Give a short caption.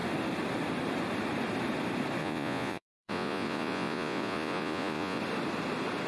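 River water rushing over a low weir: a steady, loud sound of churning whitewater from the high-running river.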